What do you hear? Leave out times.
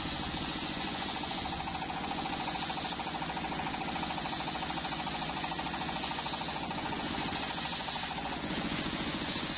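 Stationary single-cylinder diesel engine running steadily with a fast, even chug, driving a belt-driven bench circular saw as it rips a teak log lengthwise.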